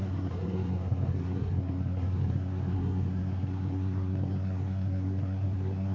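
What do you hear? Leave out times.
Motorcycle engine running at road speed, heard from inside the rider's helmet with wind noise; the engine note shifts up and down a few times as the throttle and gears change.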